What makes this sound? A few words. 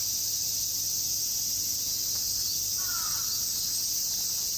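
insects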